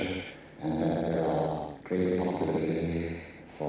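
A man's recorded speaking voice, processed so the words dissolve into drawn-out, chant-like vocal tones. They come in stretches of a second or so, with brief dips in between.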